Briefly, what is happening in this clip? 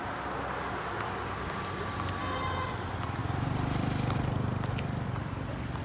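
Street traffic noise: a motor vehicle's engine running close by.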